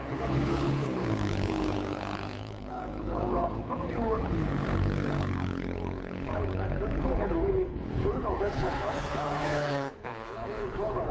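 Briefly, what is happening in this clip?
Classic 500 cc racing motorcycles passing at speed one after another, the engine note swooping in pitch as each goes by, several times over.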